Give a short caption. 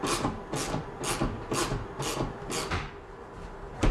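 Hand tool working a screw at a van's sun-visor mount.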